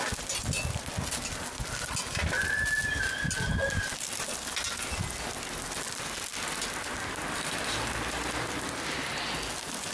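Charcoal briquettes and their paper bag burning in a stainless steel firebox, with scattered crackles and a few knocks and thumps in the first half as the metal spit stands are pushed in beside it. A bird gives one steady whistle, lasting about a second and a half, starting about two and a half seconds in.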